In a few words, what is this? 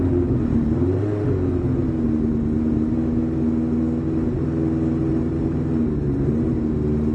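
motorcycle engine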